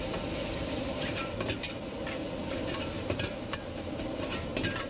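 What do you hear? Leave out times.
Fried rice stir-fried in a wok over a high gas flame: a metal ladle repeatedly clanks and scrapes against the wok as the rice sizzles and is tossed, over the steady roar of the burner.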